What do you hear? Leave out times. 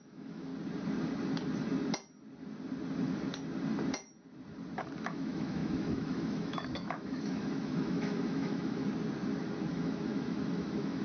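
Hammer striking a hand punch to drive a hole through the hot, flattened, forge-welded end of a 12 mm square steel hook on an anvil.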